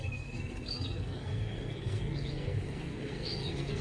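Small birds chirping in short repeated calls and quick trills, over a steady low hum.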